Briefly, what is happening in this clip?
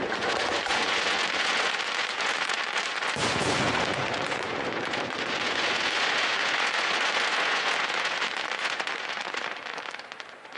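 Aerial firework shells bursting in a dense, continuous barrage of bangs and crackle.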